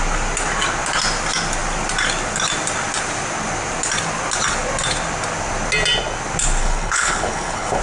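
Irregular clicks and knocks of a spoon and spatula against a bowl and a cooking pot as yogurt is poured into simmering chicken and stirred in, over a faint steady hiss. The loudest knocks come near the end.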